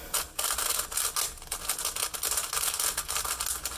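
DaYan V2 M magnetic Megaminx being turned quickly by hand: a rapid, irregular run of plastic clicks and clacks as its faces are turned one after another.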